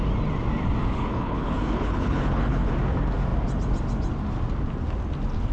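City street ambience: a steady low rumble of road traffic, with a quick run of faint ticks about three and a half seconds in.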